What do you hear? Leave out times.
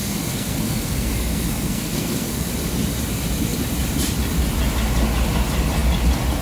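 Heritage passenger train of coaching stock rolling slowly past close by.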